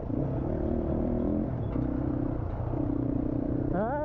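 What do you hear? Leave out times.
Motorcycle engine running steadily while riding, a low even drone.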